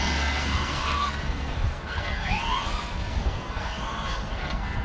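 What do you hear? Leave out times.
Brushless electric motors of radio-controlled cars whining as they accelerate and back off, several overlapping, each whine rising and falling in pitch, over a low rumble.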